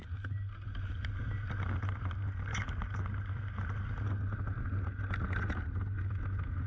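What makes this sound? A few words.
engine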